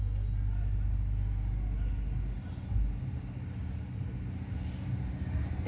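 Low rumble and steady hum from a stage sound system between songs. The deepest part drops away about two and a half seconds in.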